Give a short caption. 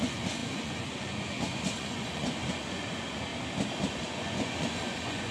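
A train of LHB passenger coaches running past, its wheels clattering over the rail joints in a steady stream of clicks over a continuous rolling rumble.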